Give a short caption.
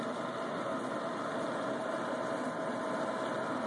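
Homemade waste-oil Turk burner running, its flames and the electric blower feeding it air making a steady roar with a faint steady whine.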